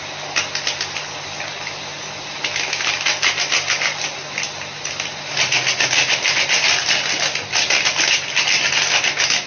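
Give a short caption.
A plastic seasoning sachet crinkling in rapid crackles as it is squeezed out by hand over a wok of simmering sauce.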